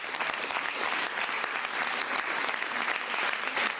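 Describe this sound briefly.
Studio audience applauding steadily, dense clapping from many hands.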